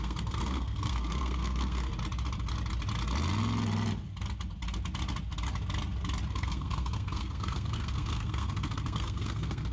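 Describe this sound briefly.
Mega truck's nearly 500-cubic-inch small-block Chevy V8 running steadily.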